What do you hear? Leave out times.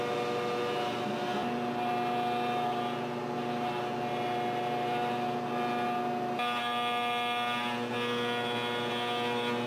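CNC vertical milling machine running, its spindle driving an end mill through a metal block: a steady machine whine made of several held tones over a hum.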